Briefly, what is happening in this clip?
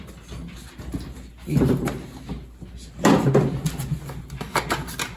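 Clicks, rattles and knocks of the black plastic air filter cover being worked loose and lifted off a lawn tractor's single-cylinder engine, with two louder thumps.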